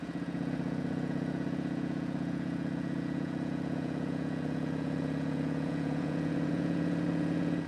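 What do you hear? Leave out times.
Harley-Davidson Road Glide's V-twin engine running while riding.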